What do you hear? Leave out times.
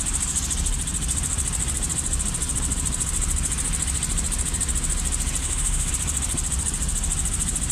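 Robinson light helicopter's piston engine and rotor running steadily, a constant low throb with an even high hiss above it.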